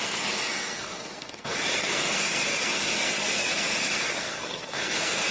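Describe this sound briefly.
Countertop blender motor running, chopping a thick mix of parsley, cilantro, bell peppers and garlic in oil for Haitian epis.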